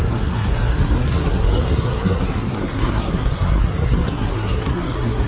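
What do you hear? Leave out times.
Steady wind and road noise from riding a bicycle in traffic.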